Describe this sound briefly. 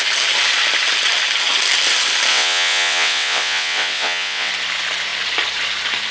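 Milk-soaked beef liver steaks sizzling in hot oil on a comal griddle, a steady hiss with a few sharp clicks.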